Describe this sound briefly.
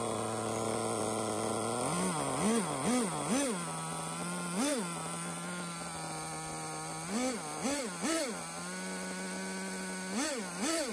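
Kyosho GZ15 small two-stroke petrol engine running on a test stand.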